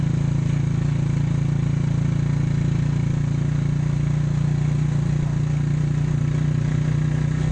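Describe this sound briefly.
Steady low drone of the engine and road noise of a moving road vehicle, heard from inside while riding.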